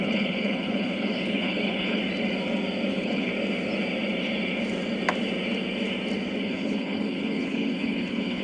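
Large-scale (G-gauge) model passenger train rolling along the garden track and moving away, a steady running noise that slowly grows fainter, with one brief click about four and a half seconds in.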